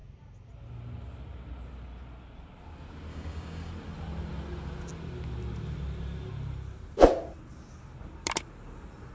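A low, steady rumble that swells and then eases, with one loud, sharp knock about seven seconds in and a quick double knock about a second later.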